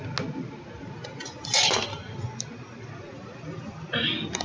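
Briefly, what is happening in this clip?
Scattered sharp clicks and clinks of tableware being handled at a table.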